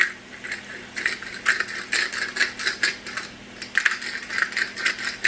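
Pepper mill being twisted over a pan, grinding peppercorns in a quick, irregular run of sharp crunching clicks.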